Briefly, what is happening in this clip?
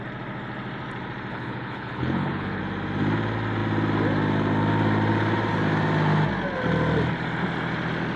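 John Deere 5050D tractor's three-cylinder diesel engine running under load in wet mud.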